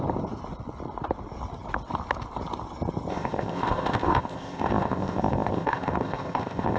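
YT Capra enduro mountain bike ridden down a dirt forest trail: wind rumble on the microphone under a rapid clatter of the bike over roots and stones, busiest in the middle.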